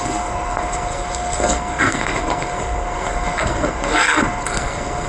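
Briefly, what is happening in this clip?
Nylon tool backpack being handled and its compartments searched: scattered small clicks and rustles of fabric.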